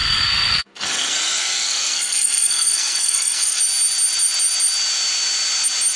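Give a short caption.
Large corded electric drill boring into the steel crankshaft end of a Wisconsin VH4D engine.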